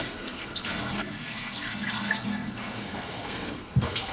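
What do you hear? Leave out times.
Water running and splashing in a bathtub as a puppy is washed and rubbed down by hand: a steady watery hiss.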